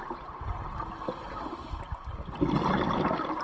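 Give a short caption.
A scuba diver breathing slowly through a regulator underwater.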